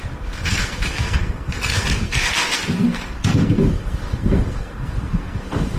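3x3 speedcube being turned fast in a speedsolve, a flurry of plastic clicking and rattling. About three and a half seconds in the cube is set down hard with a thump as the timer is stopped, followed by a few more knocks.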